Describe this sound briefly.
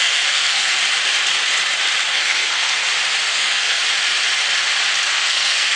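Two Plarail battery-powered toy shinkansen trains, an E5 Hayabusa and an E6 Komachi in full sets, running together on plastic track: the small motors, gears and wheels give a steady, even whirring that holds the same level throughout.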